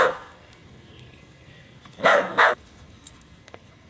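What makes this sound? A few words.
dog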